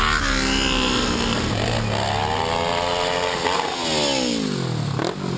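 Motorcycles riding past one after another, each engine's pitch falling as it goes by; a second pass swells up in pitch through the middle and drops away steeply toward the end.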